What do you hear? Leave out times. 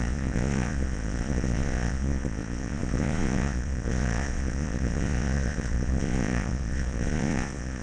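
Trials motorcycle engine being ridden.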